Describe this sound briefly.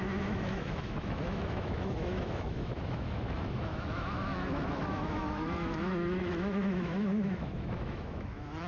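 2021 Yamaha YZ125 single-cylinder two-stroke motocross engine revving hard under racing throttle, its pitch rising and falling as it runs through the gears.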